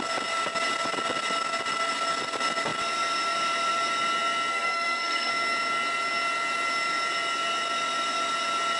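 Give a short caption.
Loud, steady cabin noise of an MH-53E Sea Dragon helicopter in flight: its three turboshaft engines and drive train give several steady high-pitched whines over a constant rushing roar.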